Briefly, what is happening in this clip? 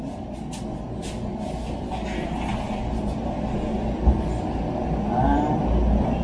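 A low rumble that grows steadily louder.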